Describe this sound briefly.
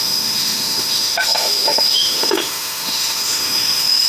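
Insects trilling steadily at one high pitch.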